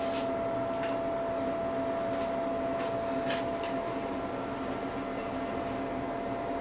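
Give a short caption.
Steel wire brush scrubbing forge scale off a hot forged steel bottle opener on an anvil, in three bursts of scraping, with light metal clinks between them. A steady hum runs underneath.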